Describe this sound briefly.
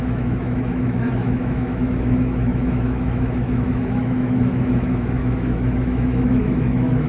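Steady mechanical hum with a constant low drone over a light hiss, unchanging throughout.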